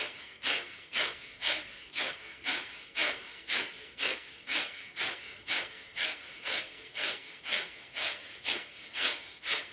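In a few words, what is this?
breathing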